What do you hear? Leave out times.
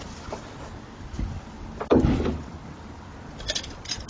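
Metal clinks and rattles of a car's front brake caliper being worked free and lifted off the disc.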